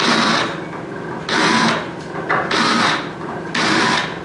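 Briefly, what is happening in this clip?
Cordless drill spinning a deburring bit in short bursts, one per rivet hole, taking the burrs off pre-drilled holes in an aluminium wing skin.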